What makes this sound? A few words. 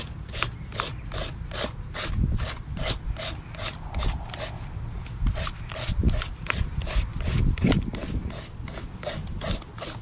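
sandpaper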